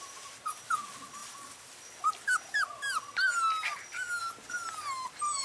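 A dog whining: one long, steady high whine for about two and a half seconds, then a run of short whimpers that rise and fall in pitch.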